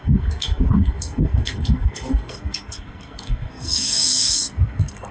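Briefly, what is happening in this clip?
Close-up eating sounds: chewing with many small wet mouth clicks and soft low thumps.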